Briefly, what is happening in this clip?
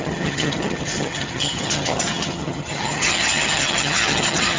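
Working noise on a small fishing boat's deck at sea: engine running under wind and water.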